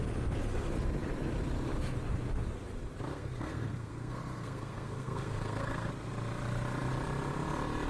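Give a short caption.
KTM Adventure motorcycle engine running under way, its note rising and falling with the throttle through the bends, over a steady low rumble of wind and road.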